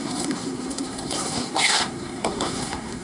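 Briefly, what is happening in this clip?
Cardboard slipcover being slid off a plastic Blu-ray case by hand: light handling clicks and short scrapes.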